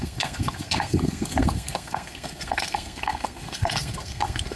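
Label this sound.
horse hooves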